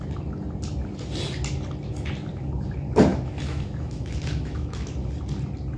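Persian cat eating from a bowl: scattered small wet chewing and licking clicks. One louder thump about three seconds in.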